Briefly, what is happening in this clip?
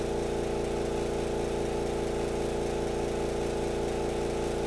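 Makita MAC2400 air compressor running steadily, its oil-lubricated pump and motor filling the tank as pressure climbs toward the 130 psi cut-out.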